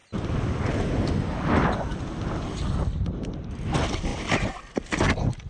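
Wind rumbling over an action camera's microphone as a mountain bike runs down a dirt trail, with the bike rattling. Near the end come several hard knocks as the rider crashes and the camera ends up on the ground.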